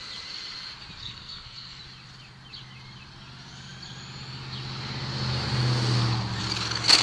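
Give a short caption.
Traxxas Slash 2WD radio-controlled truck's electric motor whining and revving up and down over a steady high whine.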